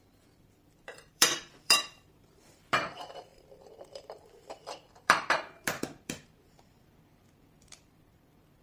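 A metal spoon clinking and scraping against a porcelain dish while stirring a grated vegetable mixture, about four sharp clinks in the first few seconds. A second group of four sharp dishware clinks follows a couple of seconds later.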